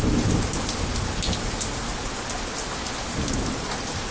Thunder Rush. 28 July 2021
Heavy rain followed by a blast of thunder that 'rushes' away and fades. I've left enough room for an audio edit to fit your project. Enjoy. On playback, there seems to be a very high pitched 'tick' in places. This is NOT part of the original recording and is NOT included when 'Downloaded'. I think this must be a slight fault on the web site.
thunder, Rain, Rolling